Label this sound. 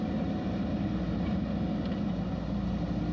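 backhoe loader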